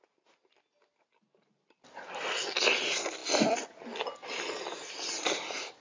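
Close-miked, wet chewing and lip-smacking of meat pulled off the bone, starting about one and a half seconds in after near silence, with a short hum of the voice near the middle.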